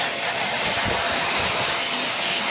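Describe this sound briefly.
XPOWER Airrow Pro A2 electric computer duster blower running, blasting air into a PC case's vents and fans: a loud, steady rush of air with a steady whine from its motor.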